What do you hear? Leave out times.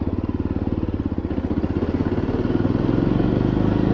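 Yezdi Roadster's 334 cc single-cylinder engine running as the bike is ridden at low speed, its note rising and falling with the throttle.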